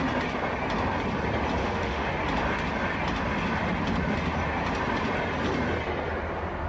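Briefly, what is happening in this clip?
An express train of red LHB passenger coaches rushes past at speed: a steady rumble and rush with rapid clicks of wheels over rail joints.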